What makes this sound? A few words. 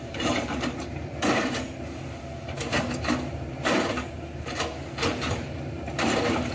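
excavator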